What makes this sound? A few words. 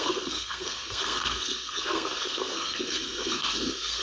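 grass rustling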